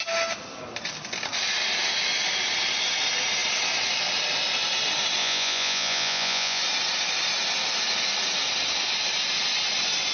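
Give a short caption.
6 kW fiber laser cutting 10 mm carbon steel plate.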